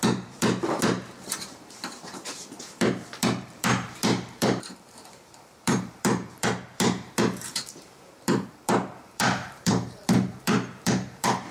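Hammer blows on a masonry wall, knocking out the plug inside a ring of drilled holes to open a hole for a pipe. Sharp strikes in runs of four to ten at about two to three a second, with short pauses between runs, the longest run near the end.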